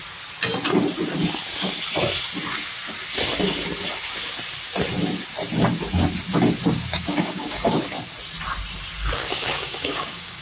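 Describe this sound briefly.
A spatula stirring and scraping boiled cabbage through spiced oil and masala in a metal wok, over a steady sizzle of frying. There are many short scrapes, and a few louder clatters against the pan.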